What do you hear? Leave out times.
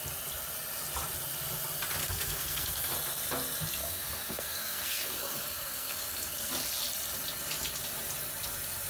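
Shower spray running steadily onto a bathtub floor and the wet coats of 7-week-old Dogo Argentino puppies, an even hiss of splashing water.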